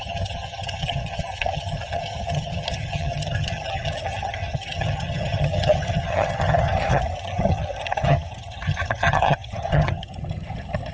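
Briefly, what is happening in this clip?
Muffled underwater water noise picked up by a camera in its housing as a diver swims down, a steady gurgling wash with low rumbling.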